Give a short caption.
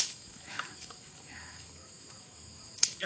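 Insects buzzing steadily at two high pitches.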